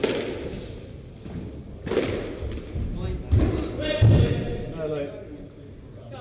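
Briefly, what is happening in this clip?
Squash rally: the ball is struck by racquets and thuds off the court walls again and again at an uneven pace, echoing in the court.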